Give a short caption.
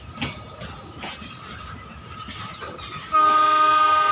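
Coal goods train's hopper wagons rolling past, wheels clacking over rail joints.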